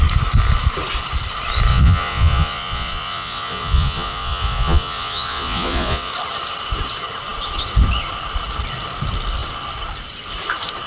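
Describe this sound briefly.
Outdoor lakeside ambience: many short, high chirping calls from birds over a steady high hum.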